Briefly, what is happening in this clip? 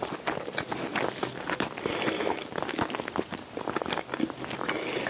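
Close-miked mouth sounds of a person eating rfissa, Moroccan chicken with lentils on shredded flatbread, by hand: irregular chewing and mouth clicks throughout, with fingers picking through the soft food.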